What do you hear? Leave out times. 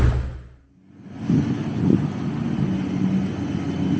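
Outdoor urban ambience: a steady low traffic rumble.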